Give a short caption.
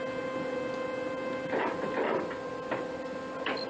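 Onyx-Elektra electric orchard working platform humming steadily while its trailer's scissor lift raises a deck of fruit bins.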